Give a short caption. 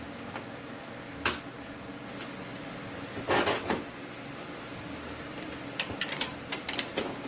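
Irregular metal clinks and knocks of Honda BOYA automatic transmission parts and hand tools being handled during teardown.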